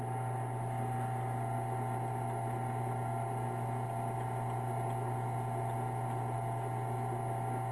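Drill press motor running with a steady hum while an eighth-inch flat-bottom bit bores a shallow countersink into a thin plywood fingerboard deck. The motor shuts off near the end.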